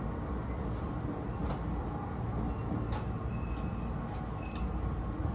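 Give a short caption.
Meitetsu electric train standing at an underground station platform: a steady hum from its equipment under a station rumble.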